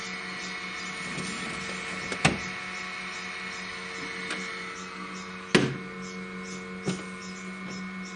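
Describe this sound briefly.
Scattered clicks and knocks as the flexible plastic build plate of a Flashforge Adventurer 3 3D printer is handled and set back onto the printer's bed, over a steady hum.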